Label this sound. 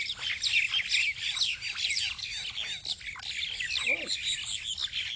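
myna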